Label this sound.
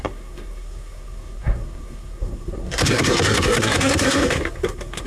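gunfire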